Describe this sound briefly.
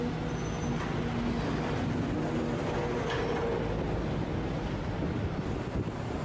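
Sumitomo SH210 hydraulic excavator's diesel engine running steadily under load while the bucket digs soil.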